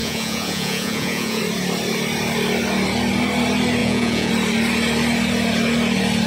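A steady low mechanical hum, like a motor running, that slowly grows louder.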